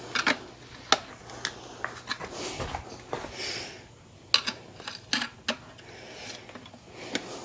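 Irregular small clicks and taps of a screwdriver and metal parts being handled while a headlamp is fitted to a motorcycle's front end, over a faint low hum.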